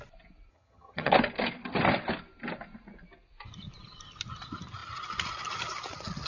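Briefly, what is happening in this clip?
Small 1:12 RC off-road truck's electric motor and gearbox grinding and clicking as it climbs a dirt slope.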